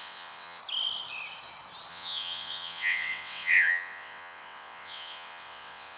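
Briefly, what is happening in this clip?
Several songbirds singing and calling in short chirps and warbles over a steady background hiss.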